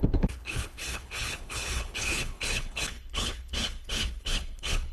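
Lag bolts being driven with a power driver through a TV wall-mount bracket into a wall stud. It starts with a quick run of clicks, then gives a rapid string of short, evenly spaced bursts of about four a second.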